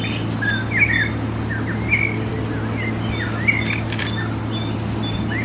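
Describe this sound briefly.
Small birds chirping and twittering again and again, over a steady low hum.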